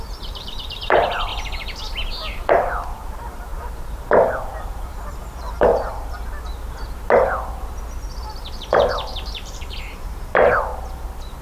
Yorkshire Sculpture Park - Serge Spitzer Sculpture
A well hidden Serge Spitzer sculpture, made of iron, lightly hit with my knuckle